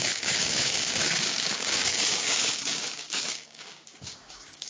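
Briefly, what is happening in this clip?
Crinkling and rustling of packaging wrap being handled and pulled open.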